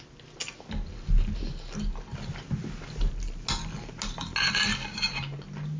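Metal spoons clinking and scraping against glass bowls, with a few sharp clinks. Quieter chewing runs between them as two people eat.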